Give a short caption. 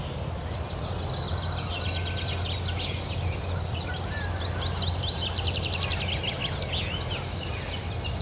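Dawn chorus over open pasture: many birds sing at once, most of them at a distance, in dense overlapping trills and phrases. The birds noted for this recording are green woodpecker, common buzzard, wood pigeon, chaffinch and wren.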